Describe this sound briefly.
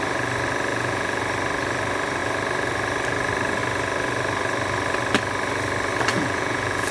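A steady mechanical hum made of several fixed tones, like a motor or engine running.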